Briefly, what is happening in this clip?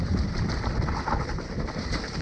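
Mountain bike ridden fast down a dirt trail strewn with dead leaves: wind rushing over the camera microphone, tyres rolling over the ground, and the bike knocking and rattling over bumps.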